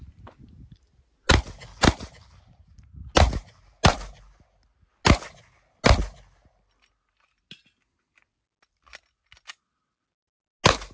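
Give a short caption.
A shot timer's short beep.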